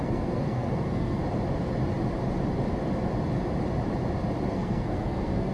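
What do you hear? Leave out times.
Steady road and engine noise heard inside a car's cabin while it drives slowly on a freeway, picked up by a dashcam. There are three brief high ticks.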